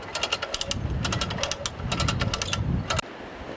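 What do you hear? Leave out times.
Ratchet of a hand wire stretcher clicking in quick runs as the top strand of a barbed-wire fence is pulled tighter.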